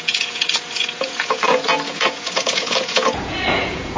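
Light rustling and small clicks of a high-top sneaker being handled, its laces and upper rubbing, breaking off suddenly about three seconds in.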